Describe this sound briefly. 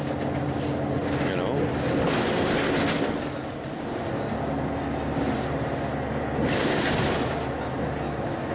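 City bus engine running, heard from inside the bus: its drone shifts in pitch as the bus drives.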